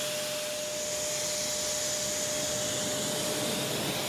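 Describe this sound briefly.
Pressure washer running: the hiss of the water jet rinsing wheel soap off a car's wheel and tyre, over the pump's steady whine.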